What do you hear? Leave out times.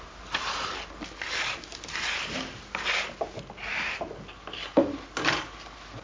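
A stiff brush scrubbing the surface of a freshly set plaster of Paris mould to clean it.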